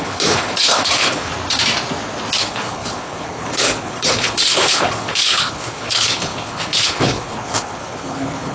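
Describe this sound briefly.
Torque wrench ratcheting on a car's wheel lug nuts: clusters of sharp ratchet clicks as the handle is swung back and forth, tightening the lugs toward 80 foot-pounds.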